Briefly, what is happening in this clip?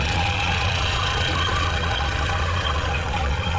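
A 5 CFM residential HVAC vacuum pump running steadily, evacuating a new air conditioner's refrigerant line set to pull out air and moisture.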